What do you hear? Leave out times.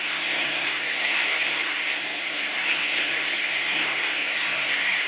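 Oscillating cast saw running steadily with its blade pressed into a fiberglass arm cast, cutting through it: a constant hum under an even high-pitched whir.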